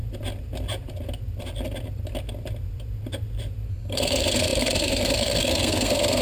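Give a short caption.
LEGO pneumatic single-cylinder engine running on compressed air from a blow gun: a loud, steady hiss of air with rapid exhaust pulses. Before it there are a few clicks as the flywheel is turned by hand.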